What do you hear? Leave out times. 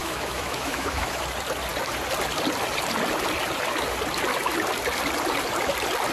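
Mountain creek water rushing and splashing over rocks.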